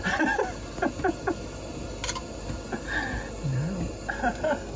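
A metal spoon clinking and scraping against a glass sauce jar and the pan in several quick taps during the first second and a half, over the steady hiss of the gas burner under an Omnia stovetop oven.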